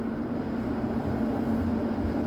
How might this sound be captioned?
Sound effects > Vehicles
27tram passingintown
A tram is passing by in the city center of Tampere. Recorded on a samsung phone.